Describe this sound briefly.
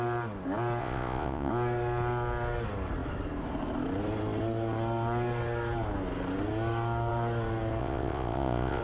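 A dirt bike engine ridden hard, revving up and falling back over and over as the throttle is opened and shut.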